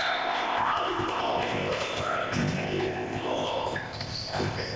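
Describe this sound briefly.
Basketball game on a hardwood gym floor: the ball bouncing, brief high sneaker squeaks and players calling out, all echoing in the large hall.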